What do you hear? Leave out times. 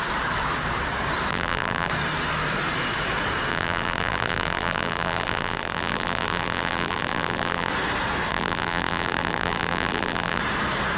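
Steady city street traffic noise on a wet road: a continuous, even hiss of tyres and passing vehicles with a faint low hum underneath.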